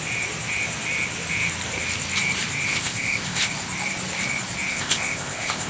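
Night-time chorus of insects and frogs: a steady high trill with a repeated chirping call pulsing about four times a second, and a few faint clicks.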